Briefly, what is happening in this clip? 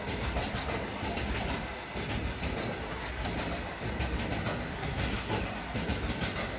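Loaded covered freight wagons of a goods train rolling past at speed: a steady, loud rumble of steel wheels on rail with a quick, continuous clatter of wheel clicks over the rail joints.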